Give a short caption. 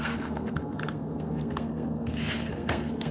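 Kitchen handling noises as food is dished onto a plate: soft scrapes, rustles and light clicks over a steady low hum.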